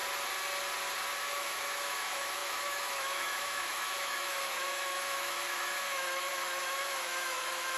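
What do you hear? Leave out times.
Cordless hammer drills in hammer mode boring into concrete with masonry bits: a steady motor whine over rapid hammering.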